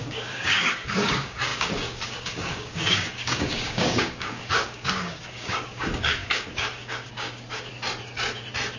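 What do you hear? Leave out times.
Large shaggy dog panting hard and fast from exertion while wrestling, with a few short vocal sounds along the way. A steady low hum sits underneath.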